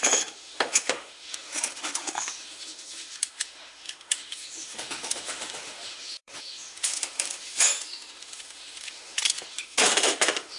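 Pliers and a spanner clicking and clinking against a welding lead's metal ground clamp as it is taken off, with the rubber cable rustling. The clinks come irregularly, with a longer scraping rustle near the end.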